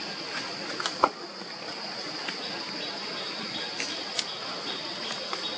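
A high, steady insect drone over a wash of trickling and dripping water after rain, with scattered sharp ticks of drops and one louder knock about half a second in.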